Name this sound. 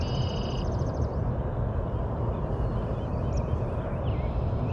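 bird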